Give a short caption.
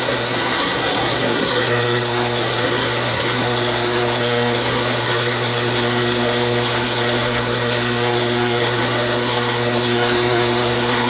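Electric motor of a metal-cutting saw running with a steady hum made of several held tones.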